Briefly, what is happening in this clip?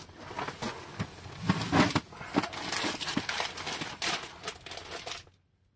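Plastic packet of winter groundbait crinkling and crackling as it is handled.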